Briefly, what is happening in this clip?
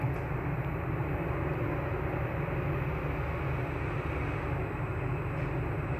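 Steady background rumble with no distinct events.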